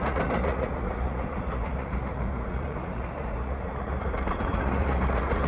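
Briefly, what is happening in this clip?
A freight train of empty flatcars rolling past close by: steel wheels on the rails make a loud, continuous rush with rapid clicking. The sound swells and eases as cars go by.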